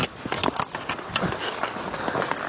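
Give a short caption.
Ice hockey play up close: skate blades scraping and carving the ice, with many sharp clacks of sticks and puck.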